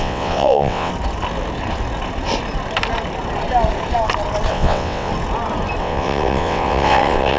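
Steady rumble of wind and tyres as a bicycle rides over a rough, sandy roadside, with vehicles running nearby. A short falling call comes about half a second in, and a few sharp clicks follow near the middle.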